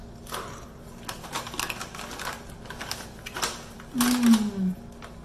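Crunchy corn chips being chewed: irregular crisp crunches, with a foil snack bag crinkling as it is handled. About four seconds in, a short hummed "mm" that falls in pitch.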